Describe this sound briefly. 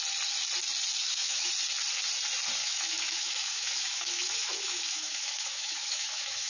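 Chopped onions frying in hot oil with cumin seeds in a steel kadai, a steady sizzle.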